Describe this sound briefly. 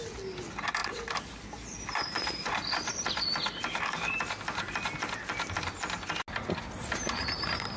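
Wilesco D20 model steam engine running at speed, its exhaust and moving parts giving a rapid, even clicking beat.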